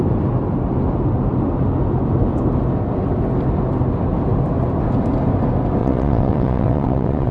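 Steady road and engine noise inside the cabin of a vehicle driving at highway speed, a constant rumble with a low hum underneath.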